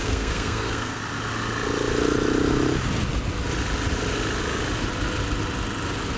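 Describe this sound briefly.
KTM 690 Enduro single-cylinder motorcycle engine running under way on a rough road.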